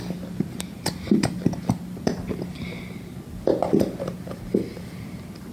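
Plastic glue bottle being squeezed hard and handled over a plastic tub: irregular sharp clicks and pops, bunched together about three and a half seconds in.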